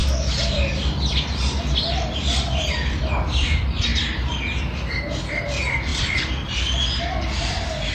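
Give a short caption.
Birds chirping and calling throughout.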